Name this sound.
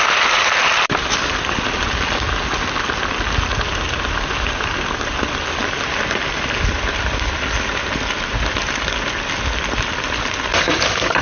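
frying food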